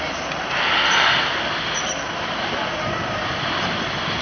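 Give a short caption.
Dacia Logan police car driving slowly past at close range.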